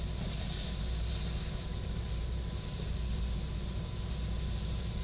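A cricket chirping, short high chirps repeating about twice a second, over a steady low hum. There is one brief tap just after the start.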